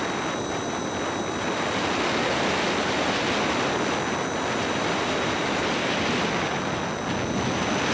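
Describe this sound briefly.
E-flite Blade 400 electric RC helicopter in flight, heard from a camera on board: loud, steady rush of rotor wash with a thin high whine from the electric motor and gears that shifts slightly in pitch now and then.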